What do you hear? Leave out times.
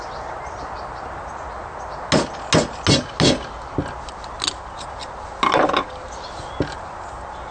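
Cordless drill boring into the old wooden handle stuck in the eye of an iron sledgehammer head.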